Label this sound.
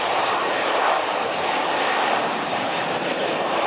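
jet airliner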